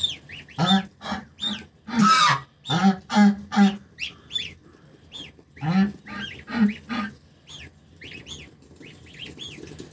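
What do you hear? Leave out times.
Domestic goose honking in runs of short calls.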